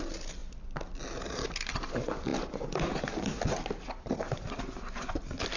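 A cardboard parcel being opened: a box cutter slitting the packing tape, the cardboard flaps pulled open, then plastic and bubble-wrap packing rustling as hands reach in. It comes as a string of short scrapes, taps and crinkles.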